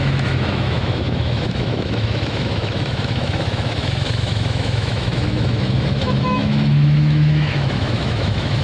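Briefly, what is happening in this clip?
Riding a motorcycle through city traffic: steady engine and road noise.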